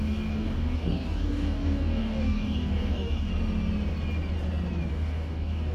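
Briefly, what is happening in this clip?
Alexander Dennis Enviro200 MMC bus under way, heard from inside.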